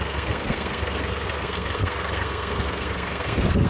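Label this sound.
car engine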